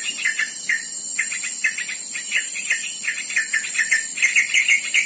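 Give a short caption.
Forest insects keep up a steady high-pitched drone while small birds chirp over it.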